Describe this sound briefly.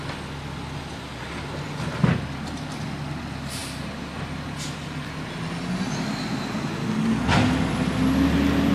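Automated side-loader garbage truck running its diesel engine while its hydraulic arm empties yard-waste bins, with several sharp bangs of the bins being dumped and set down.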